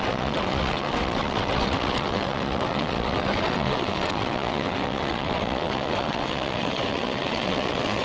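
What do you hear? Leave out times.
Whitewater rapids rushing steadily through a river wave, with wind on the microphone.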